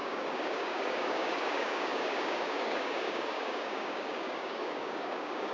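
Steady, even hiss of noise, like static or distant surf, with no speech.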